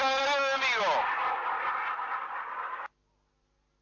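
A man's voice trailing off about a second in, over a steady noisy background. Both cut off abruptly about three seconds in, leaving near silence.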